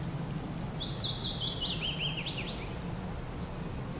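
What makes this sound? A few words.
bird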